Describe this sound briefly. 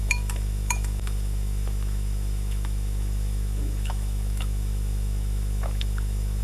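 Eating sounds: a metal spoon and chopsticks clinking against a stainless steel pot of instant noodles.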